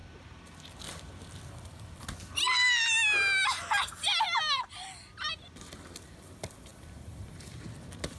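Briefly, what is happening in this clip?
A child's high-pitched voice calling out several times.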